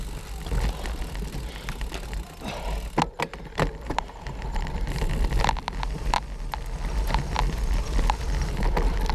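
Cyclocross bike rattling over a bumpy dirt and grass course, with frequent sharp clicks and knocks, over a steady low rumble of wind on the bike-mounted camera's microphone.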